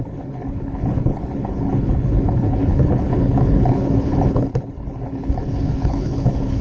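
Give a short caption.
Bicycle rolling along a paved path: steady tyre and frame rumble picked up by the bike-mounted camera, with frequent knocks and rattles as it passes over cracks and joints in the pavement.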